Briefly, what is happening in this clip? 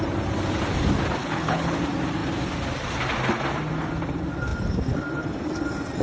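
Komatsu WA800 wheel loader's big diesel engine working under load, its pitch rising and falling as it revs.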